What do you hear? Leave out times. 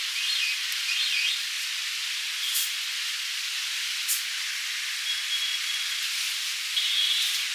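Hands rubbing and kneading bare skin on the shoulders and neck during a head and body massage: a steady, thin friction hiss with brief high squeaks.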